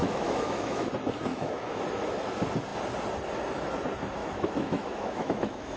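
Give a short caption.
Milan Metro Line 2 train running along the track, heard from on board.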